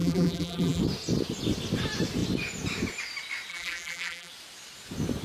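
Wooden hive frames knocking and scraping as a comb frame is levered out of a beehive body with a metal hive tool: a run of short soft knocks and rustles in the first half, and a few more near the end. Birds chirp in the background about halfway through.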